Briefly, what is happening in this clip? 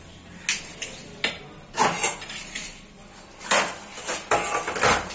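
Stainless steel cups, saucers and plates clinking and clattering as they are handled and set down on a stone countertop: scattered sharp metallic knocks.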